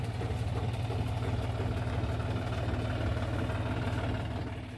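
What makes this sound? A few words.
tractor engine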